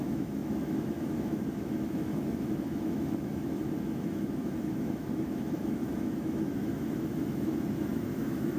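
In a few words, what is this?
space heater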